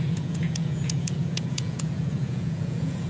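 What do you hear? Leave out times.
Small sharp clicks and light crinkles from fingers handling wrapped lollipops and their plastic wrappers, over a steady low hum.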